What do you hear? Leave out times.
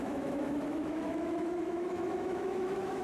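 Metro train pulling out of the station and accelerating: its traction motors give a whine that climbs steadily in pitch, over the running noise of wheels on rail.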